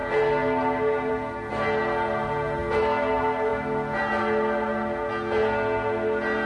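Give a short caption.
The Church of Saint Sava's bells pealing continuously: several bells of different pitch struck in quick, overlapping succession, their tones ringing on beneath the strokes.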